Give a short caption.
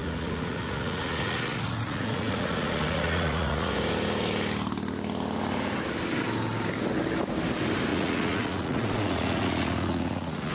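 Motorcycle engines passing one after another on a road.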